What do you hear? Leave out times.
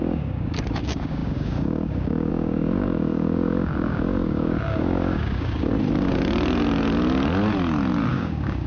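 Enduro dirt bike engine revving up and down off-road.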